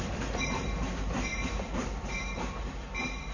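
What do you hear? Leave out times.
Diesel switcher locomotive hauling a hopper car as it passes close by and runs away down the track.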